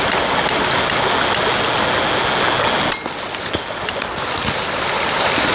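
Steady rush of a fast-flowing river over rapids. A thin high whine and a few sharp clicks run over it until about three seconds in, where the sound changes abruptly, and it shifts again near the end.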